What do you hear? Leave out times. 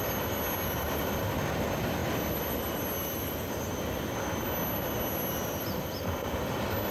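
Surf on a sandy beach: small waves breaking and washing over the shallows, a continuous rushing that swells and eases slightly.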